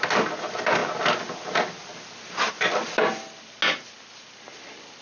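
Sharp clicks and knocks of a pinball lamp driver circuit board being handled and fitted into the machine's metal back box, about eight in all, stopping about three and a half seconds in.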